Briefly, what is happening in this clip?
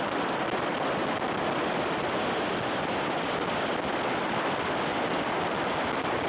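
Firecrackers going off in a dense, unbroken crackle, so many bursts at once that they merge into one steady, loud roar of noise.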